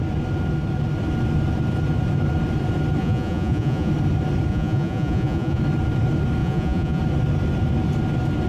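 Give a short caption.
Cabin noise inside a Boeing 747-400ER on its descent: a loud, steady rumble from the General Electric CF6 turbofans and the airflow, with a steady hum.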